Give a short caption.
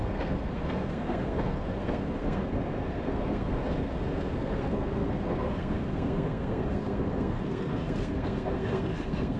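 Passenger coach of a diesel-hauled heritage train running along the line, heard at an open carriage window: a steady rumble of wheels on rail with the clickety-clack of rail joints.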